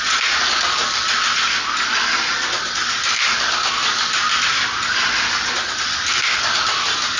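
Tyco HO slot car running laps on a plastic track, its small electric motor and guide running with a steady whir, and a sharp click about every three seconds as it passes the lap counter.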